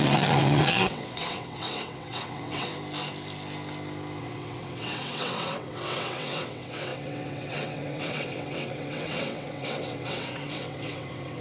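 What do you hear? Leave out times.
Small electric grass chopper (forage cutter) running with a steady motor hum while leafy branches are hand-fed into its blades. The cutting makes irregular crackling clatter over the hum.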